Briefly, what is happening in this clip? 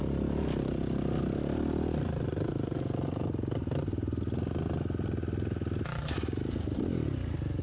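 Motorcycle engine running under load, its pitch rising and falling with the throttle, with a few short knocks or clatters along the way.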